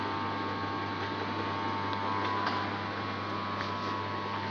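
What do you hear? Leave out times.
Cashew-biscuit moulding and conveyor machinery running steadily: an even motor hum with a steady whine above it, and a few light clicks and knocks now and then.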